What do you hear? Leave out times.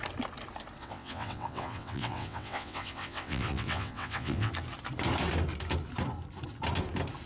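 Wild boar chewing bread at a wire fence.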